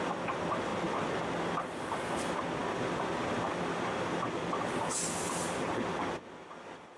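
Willemin-Macodel 408MT CNC mill-turn machine running behind its enclosure: a steady mechanical hum and wash of noise with many small scattered clicks. A brief hiss comes shortly before five and a half seconds in, and the sound drops to a low background about six and a half seconds in.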